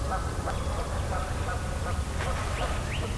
River Rd, Linn Grove, IN, USA - Wabash River sounds, River Road, near Linn Grove, IN
Wabash River sounds, River Road, Linn Grove, IN